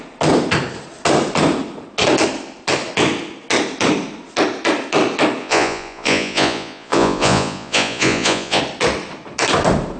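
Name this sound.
dance shoes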